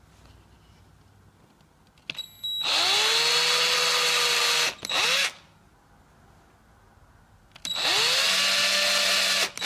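Cordless drill with a cut-down 3/16-inch bit drilling holes into the rubber knobs of a bicycle tire. It makes two runs of about two seconds each, the first about two seconds in and the second about seven and a half seconds in. Each run rises in pitch as the motor spins up, holds steady, and is followed by a brief extra squeeze of the trigger.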